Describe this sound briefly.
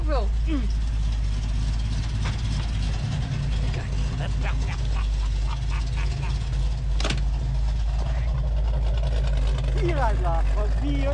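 A 1974 Dodge Challenger's engine running, heard from inside the cabin as a steady deep rumble.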